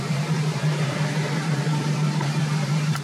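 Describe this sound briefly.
A steady low mechanical hum.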